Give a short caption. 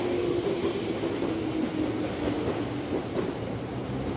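A red Meitetsu electric train running past over the tracks, its steady running noise carrying long wavering tones that slide up and down from the wheels on the rails.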